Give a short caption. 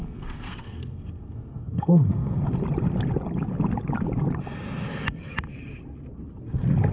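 Scuba diver breathing through a regulator underwater.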